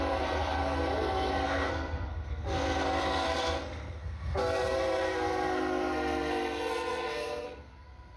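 Air horn of a BNSF diesel locomotive leading a freight train, sounded in three blasts with the middle one shorter, over the rumble of the engines and wheels. The horn stops a little before the end, leaving the quieter rumble of the passing train.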